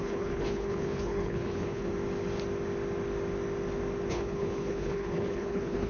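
Steady mechanical hum with one constant tone throughout, with a few faint clicks as a fabric fishing-rod bag is handled.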